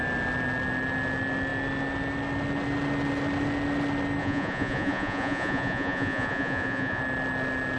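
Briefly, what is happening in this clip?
The electric motor and propeller of an HK Sky Eye RC plane whining steadily in cruise, with wind rushing past the onboard camera.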